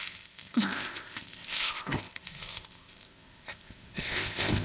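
Paper packing rustling and crinkling in a cardboard box as hands rummage through it, in several irregular bursts, with a short thump about half a second in.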